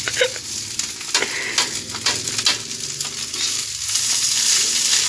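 Fried rice sizzling in a wok on a gas stove, with a utensil clicking and scraping against the pan several times as the rice is stirred.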